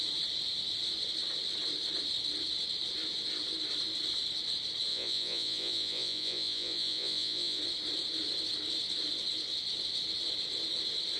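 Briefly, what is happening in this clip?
Steady, continuous chorus of crickets, high-pitched and unbroken. Under it a fainter low, rippling sound comes and goes.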